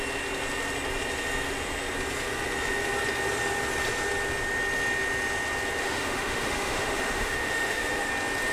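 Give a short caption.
Tractor and trailed potato harvester running steadily: engine rumble with a steady high-pitched whine on top.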